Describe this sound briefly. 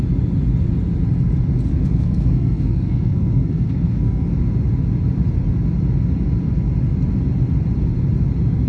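Steady low rumble of engine and airflow noise inside the cabin of a Boeing 737-900 on its approach, with faint steady tones above the rumble.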